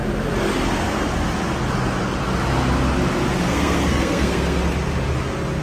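Steady background noise with a low rumble and hiss, like traffic or room noise.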